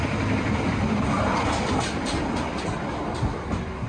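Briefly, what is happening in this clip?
Passenger train running, heard from inside a carriage: a steady low rumble of wheels on track, with occasional sharp clicks and clanks.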